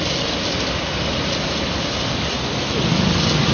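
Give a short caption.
Steady city street background with road traffic.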